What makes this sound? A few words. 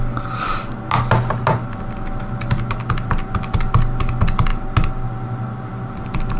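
keyboard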